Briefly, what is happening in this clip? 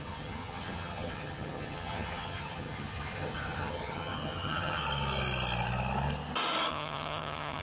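Engine of a three-wheeled sugarcane grab loader running under load and revving as the machine rears up on a slope.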